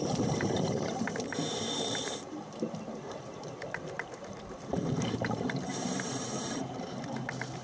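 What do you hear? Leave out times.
Scuba diver breathing through a regulator.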